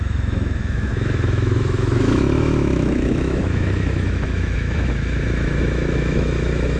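Bajaj Dominar 400's single-cylinder engine running steadily as the motorcycle rides along, its note bending briefly about one and a half seconds in, under a steady rush of road and wind noise.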